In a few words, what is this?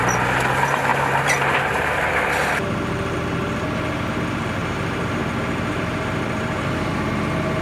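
motor grader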